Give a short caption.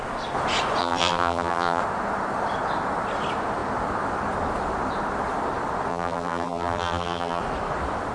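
Steady rush of flowing river water, with short high-pitched bird chirps scattered through it in small clusters.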